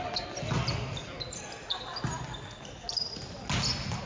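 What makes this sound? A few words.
volleyball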